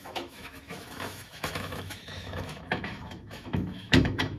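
A steel drawer being handled against its telescopic metal drawer slides: scattered light knocks and scrapes, with a louder metal clunk about four seconds in.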